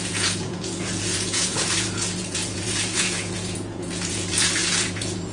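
Plastic piping bag full of whipped cream crinkling and rustling as it is twisted and squeezed by hand, in a string of short crinkles. A steady low hum runs underneath.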